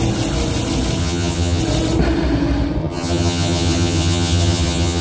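Breath blown hard through a drinking-straw rotor, a steady hiss of air escaping from the bent straw ends as the rotor spins. It comes as two long blows with a short break about three seconds in.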